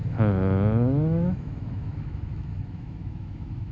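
A man's drawn-out 'heee' of interest, its pitch dipping and then rising, lasting about a second. After it comes a steady low rumble of outdoor background noise.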